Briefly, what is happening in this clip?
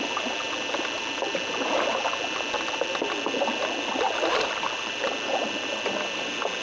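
Canoe paddling: paddles dipping and water trickling and splashing off the blades, with scattered light knocks, over a steady high whine.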